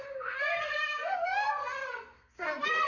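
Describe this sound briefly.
Young girls screaming and giggling with excitement.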